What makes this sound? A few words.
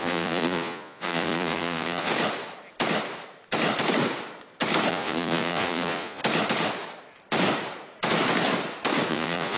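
rifle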